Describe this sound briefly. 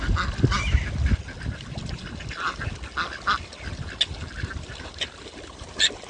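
A mixed flock of ducks and geese calling.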